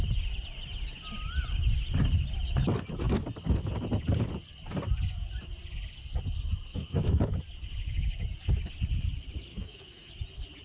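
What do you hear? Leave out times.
Steady high-pitched insect chorus, with scattered knocks and bumps of a plastic boat and gear being handled and unloaded from a pickup truck bed.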